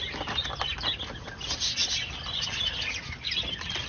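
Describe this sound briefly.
A large flock of budgerigars chattering and chirping together, with wings flapping as birds fly about.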